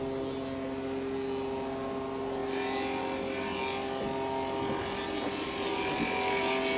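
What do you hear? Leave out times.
A motor-driven machine running with a steady whine of several tones over a hiss.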